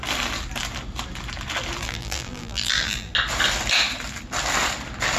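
Plastic candy wrappers crinkling and rustling as a pile of individually wrapped candy is picked through and sorted by hand, with two sharper, louder crinkles about three and four seconds in.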